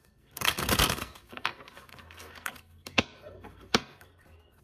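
A deck of reading cards being shuffled by hand: a dense flurry of card rattling starting about half a second in, then a few separate sharp clicks as the shuffle goes on.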